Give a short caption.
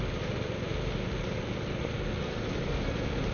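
Motorcycle running steadily as it is ridden slowly along a dirt track, its engine mixed with road and wind noise.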